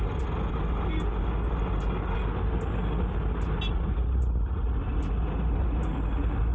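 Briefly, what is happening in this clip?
Eicher Pro 2095 CNG truck running, heard from inside its cab: a steady, deep engine rumble mixed with road noise.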